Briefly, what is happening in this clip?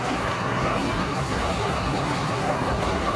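Heritage passenger train rolling past, a steady rumble of steel wheels on the rails with some clickety-clack.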